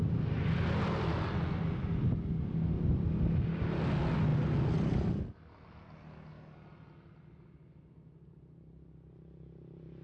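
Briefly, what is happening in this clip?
Road traffic passing close by: vehicles going past one after another, each swelling and fading over a steady engine hum.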